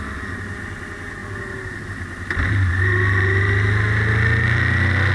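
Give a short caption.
Honda NT700V Deauville's V-twin engine running under way in slow traffic, with road and wind noise.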